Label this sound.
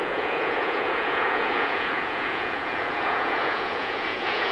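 airliner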